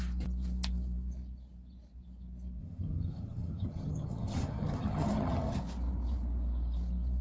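A steady low machine hum, with a few small clicks about half a second in as a bicycle tire's valve core is handled, and a brief rise of rushing noise about four and a half seconds in.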